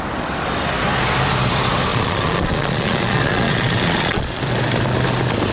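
A motor vehicle running amid a steady wash of street noise, with a single sharp knock about four seconds in.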